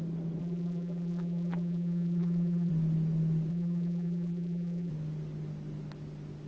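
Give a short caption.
Boeing 737 jet engines heard from inside the cabin while the plane taxis: a steady drone with a strong low hum.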